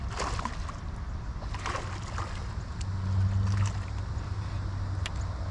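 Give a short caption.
Hooked largemouth bass splashing at the surface as it is reeled in to the bank.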